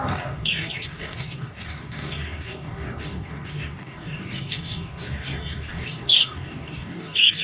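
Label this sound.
budgie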